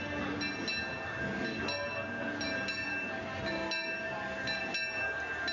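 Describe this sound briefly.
The C.K. Holliday, a steam locomotive, rolling slowly into the station, with a run of sharp metallic dings over a steady high squeal and low rumble.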